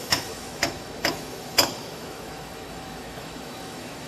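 Hammer taps on a steel pin driver, pressing a 10 mm steel dowel pin into a lathe's tool turret. There are four sharp metallic taps with a short ring, about two a second, and they stop about halfway through.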